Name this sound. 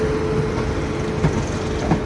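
passing train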